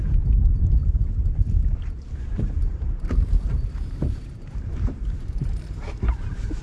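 A steady low rumble, like wind buffeting the microphone on an open boat, with scattered short knocks and clicks.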